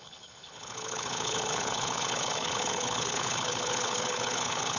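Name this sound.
model steam engine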